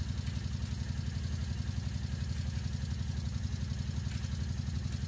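ATV engine idling steadily with an even, low pulse.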